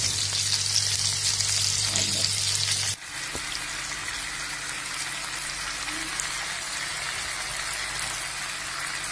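Marinated chicken legs sizzling as they fry uncovered in hot oil in a pan, a steady hiss with fine crackling spatter. About three seconds in the frying drops a little quieter.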